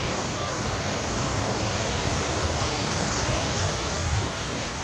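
Steady rushing hiss with no distinct calls, swelling slightly in the middle and fading toward the end.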